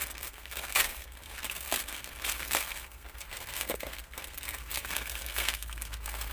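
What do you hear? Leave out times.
Plastic courier mailer bag crinkling and rustling as hands handle and open it, in a string of irregular sharp crackles.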